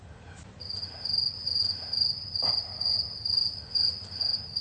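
High-pitched, cricket-like chirping: one steady tone pulsing a few times a second, starting about a second in, with a single sharp click near the middle.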